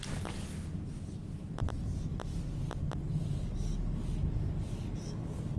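Felt-tip marker drawing on a whiteboard: scratchy strokes and a handful of short sharp ticks of the tip against the board as lines are drawn, over a steady low room rumble.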